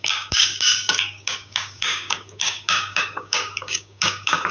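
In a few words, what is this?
spoon stirring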